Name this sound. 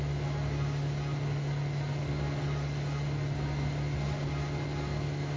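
outboard motor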